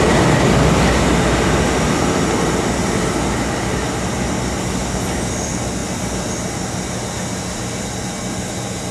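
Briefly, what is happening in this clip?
DE11 diesel-hydraulic shunting locomotive passing close by with its engine running.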